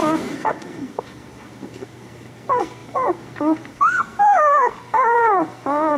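Two-week-old Border Collie puppy whimpering: a few short whines in the first second, then a quick run of about eight high whines that rise and fall in pitch, from about three seconds in to about six.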